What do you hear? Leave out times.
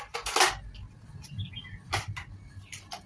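Plastic parts of a new stick vacuum cleaner being handled and fitted together.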